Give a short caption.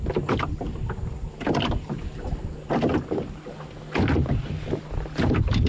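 A series of hollow knocks and clunks from fishing rods and gear handled against a small boat's hull.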